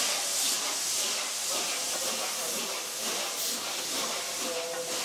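Class A1 Pacific steam locomotive 60163 Tornado hissing steam, a steady, loud rushing hiss. A fainter mid-pitched ringing tone runs under it at the start and again near the end.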